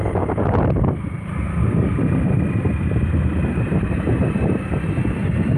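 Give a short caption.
Motorcycle engine running while riding.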